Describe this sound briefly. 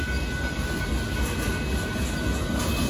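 Boxcars of a CSX freight train rolling past a grade crossing: a steady low rumble of wheels on rail, with thin steady high tones above it.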